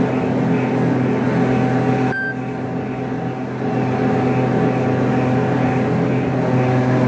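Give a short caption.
Plastic granule extrusion machine (90 mm extruder) running: a loud, steady machine drone made of several held tones.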